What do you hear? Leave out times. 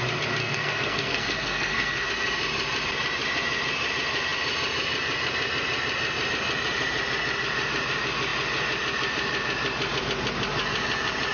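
MerCruiser 496 Mag 8.1-litre V8 stern-drive engine idling steadily just after being fired up, heard up close from the open engine bay.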